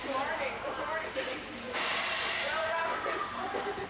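Indistinct voices of people talking in the background, no clear words. About two seconds in, the sound jumps louder with added hiss.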